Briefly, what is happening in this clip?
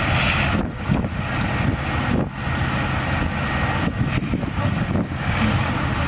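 Steady low rumble of idling vehicle engines, with wind noise on the microphone.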